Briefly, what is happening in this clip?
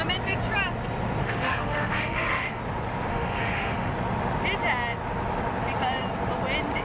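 Steady road and engine noise inside the cab of a moving vehicle at highway speed.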